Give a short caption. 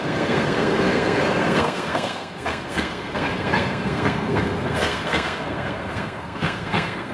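Double-deck passenger coaches rolling past as the train departs, their wheels clicking over the rail joints.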